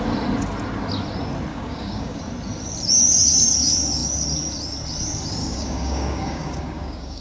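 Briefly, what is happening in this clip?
A flock of swifts screaming in flight.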